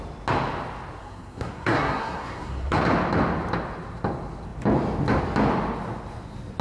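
Chalk writing on a blackboard: about a dozen sharp, irregularly spaced taps as the chalk strikes the board, each trailing off briefly.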